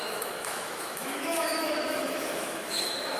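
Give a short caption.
Table tennis balls striking tables and bats across a hall where several matches are being played: a few short, sharp pings, over a background of voices.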